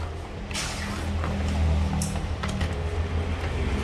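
Power tools being handled and set down: a few short clicks and knocks over a low, steady hum.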